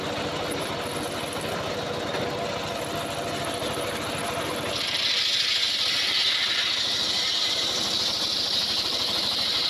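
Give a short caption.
Homemade circular sawmill running, its large blade ripping a log lengthwise. There are two long cuts.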